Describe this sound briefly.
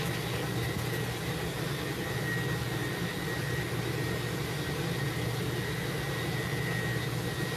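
Steady machine drone inside a mobile grooming van, a low hum with a thin, constant high whine over it, unchanging throughout.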